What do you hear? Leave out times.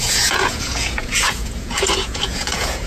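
Pages of a paper booklet turned and smoothed flat by hand: paper swishing and rustling, with a scatter of light taps and clicks against the table.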